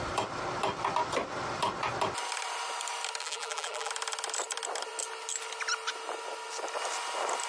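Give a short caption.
Hammer blows on the car's metal underside.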